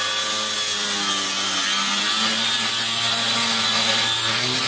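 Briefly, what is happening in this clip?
Angle grinder with a thin cut-off disc cutting into leaf-spring steel. Its motor pitch sags and recovers again and again as the disc bites into the blade and is eased off, over a harsh hiss of the cut.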